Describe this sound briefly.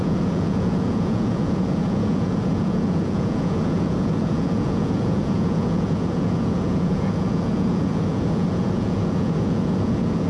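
Steady in-flight cabin noise of a Cessna P210 Silver Eagle: its Rolls-Royce 250 turboprop engine and propeller running at constant power, with airflow over the cabin. It is a loud, even, low drone with no change in pitch.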